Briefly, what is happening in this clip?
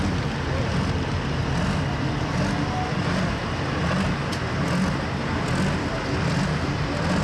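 Diesel engine of a Deutz 06-series tractor running steadily at idle, hitched to a pulling sled while waiting to start its pull.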